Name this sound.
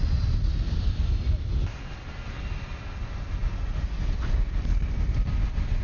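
rumble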